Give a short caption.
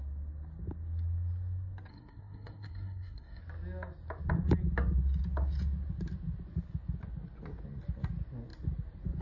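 Metal-on-metal clicks and taps of a hex key working the screws of an industrial sewing machine's feed dog holder.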